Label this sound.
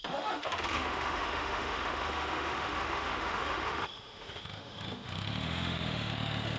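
engine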